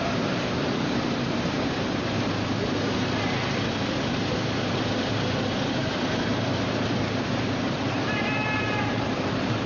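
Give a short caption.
City street ambience: a steady wash of traffic noise with a low hum.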